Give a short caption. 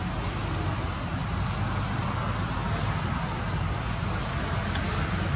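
An insect trilling steadily in one high, evenly pulsed note, over a low steady rumble.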